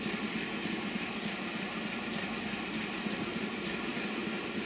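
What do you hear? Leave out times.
A 'Chub' model live steam locomotive running on a rolling road, giving a steady hiss of steam.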